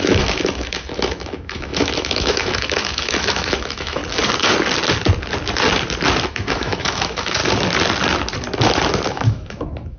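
Thin clear plastic bag crinkling as hands pull it open, a dense run of crackles that dies away near the end.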